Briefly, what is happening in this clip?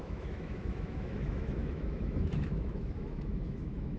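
Road and tyre noise inside a moving Toyota Prius, heard from the cabin as a steady low rumble.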